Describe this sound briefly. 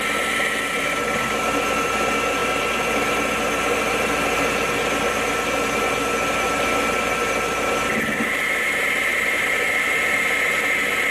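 Metal lathe running, a steady mechanical whir, while it bores out a bearing seat.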